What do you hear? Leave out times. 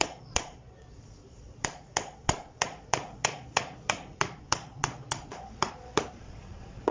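Light hammer taps on the hard woody shell of a bael fruit (wood apple), which is being turned between blows to crack it open.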